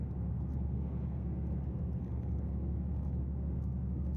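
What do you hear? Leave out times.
Heavy truck's diesel engine running steadily while cruising, with tyre and road noise, heard from inside the cab as a constant low drone.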